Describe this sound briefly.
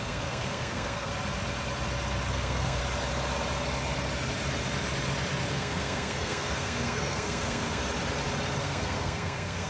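A 2016 GMC Sierra 1500 Denali's V8 engine idling steadily.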